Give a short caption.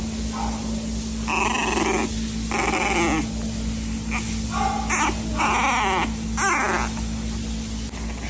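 French Bulldog puppy giving short, high yaps and whines while play-biting a hand, over a steady low hum.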